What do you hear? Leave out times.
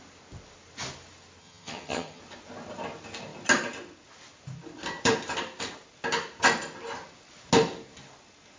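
Irregular wooden knocks and metal clicks from hands working a scissor jack fitted in a wooden worktable end frame, wood and metal parts knocking together.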